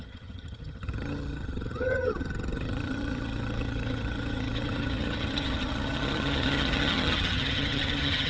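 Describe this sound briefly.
Suzuki DR650's single-cylinder engine running under way on a dirt road, its note changing several times with the throttle.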